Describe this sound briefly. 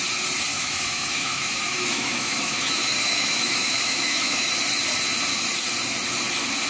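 Vertical band sawmill running steadily, its blade sawing through a log: a constant hissing rush with a steady high whine.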